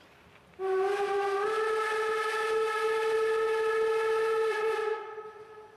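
Steam whistle of narrow-gauge steam locomotive 99 7234-0 blown in one long blast of about four seconds, starting about half a second in. Its pitch rises slightly just after it opens, then holds steady until it stops.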